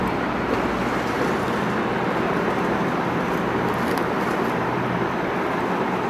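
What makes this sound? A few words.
background noise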